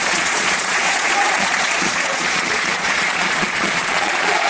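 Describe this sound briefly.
Large football stadium crowd applauding steadily, with many voices mixed in.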